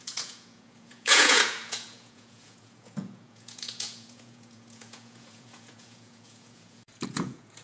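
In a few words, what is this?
packing tape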